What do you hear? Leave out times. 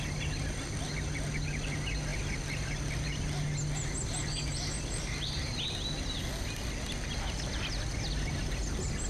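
Birds calling in three quick runs of high chirps over a steady background hiss, with other scattered chirps between.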